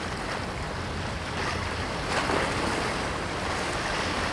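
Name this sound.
sea waves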